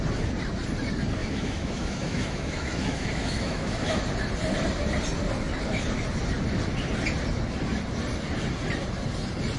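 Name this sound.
freight train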